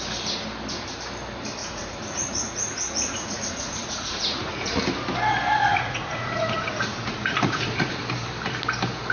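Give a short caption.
Birds chirping in repeated bursts with a rooster crowing, over a low steady hum and the gurgling of an electric drip coffee maker brewing.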